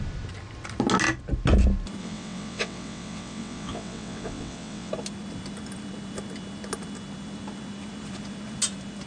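Small metal clicks and rattles of a padlock being handled and hooked onto a welded-steel railing, ending in a sharp click near the end as the shackle snaps shut. A few loud knocks come about half a second in, before the handling.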